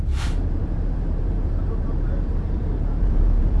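Deep, steady rumble of a harbour tug's diesel engines working hard against a ship's side, growing louder about three seconds in. A short hiss comes about half a second in.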